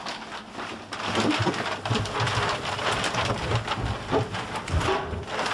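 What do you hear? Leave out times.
Black plastic bin bag, worn over a person's head and body, rustling and crinkling as they walk down stairs, with irregular footstep thumps.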